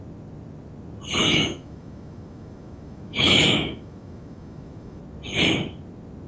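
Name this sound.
breathing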